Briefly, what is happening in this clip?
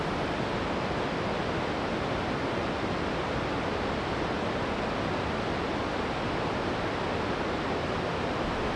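Water rushing steadily, an even unbroken noise with no separate events.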